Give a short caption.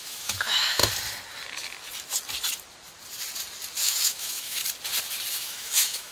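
Plastic packaging wrap and paper rustling and crinkling in short, irregular bursts as they are handled and pulled back off a wicker hamper.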